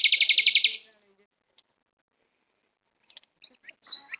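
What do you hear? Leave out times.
A bird singing three phrases of high chirps and whistles with pauses between them.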